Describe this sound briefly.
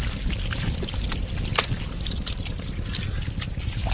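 Water splashing and trickling, with many small sharp splashes and knocks over a steady low rumble.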